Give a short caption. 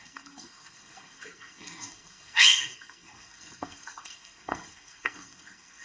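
Pigs feeding in a concrete pen, grunting in short low bursts and making wet, scattered chewing and snuffling sounds.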